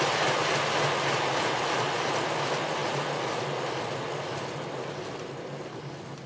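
Bachmann K-27 large-scale model locomotive's motor, gearbox and driving wheels whirring on a roller test stand with a steady low hum. It fades away over the last few seconds as the locomotive slows to a stop.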